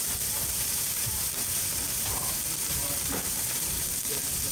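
Fat cap of a whole roast beef sizzling on the hot grate of a Napoleon grill's infrared side burner: a steady hiss with scattered crackles and one sharp pop near the end, as rendered fat drips down into the burner.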